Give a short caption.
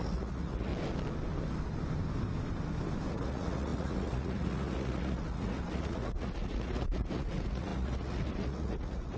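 Yamaha Drag Star 650's V-twin engine running steadily at highway cruising speed, with wind buffeting the microphone. The bike has a newly replaced pulse coil (ignition pickup coil).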